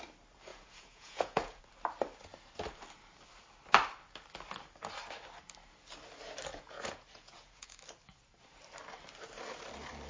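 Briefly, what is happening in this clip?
Packaging being handled and unwrapped.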